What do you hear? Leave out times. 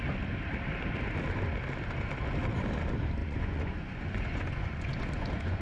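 Steady rush of wind over the microphone of a road bike ridden at racing speed, heaviest in the low end, with road and tyre noise beneath it.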